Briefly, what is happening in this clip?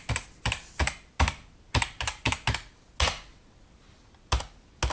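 Typing on a computer keyboard: runs of quick key clicks broken by short pauses, with some louder single keystrokes.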